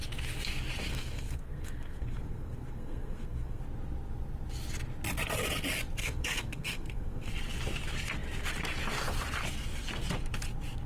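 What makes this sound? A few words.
paper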